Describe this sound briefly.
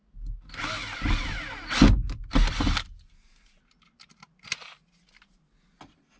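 Cordless drill driving screws into a wooden ceiling panel to fix a wall bracket. It runs in several separate bursts.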